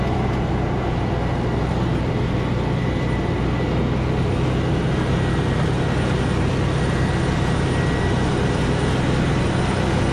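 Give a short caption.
Dump truck engine running steadily, heard from inside the cab, together with a forage harvester running alongside as it chops corn for silage.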